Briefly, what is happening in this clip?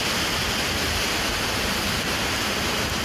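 The Todtnau Waterfalls cascading down a rock face: a steady rush of falling water.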